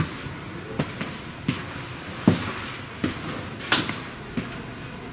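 Footsteps walking along the aisle inside a parked railcar: soft thumps about one every three-quarters of a second, the heaviest step about two and a half seconds in.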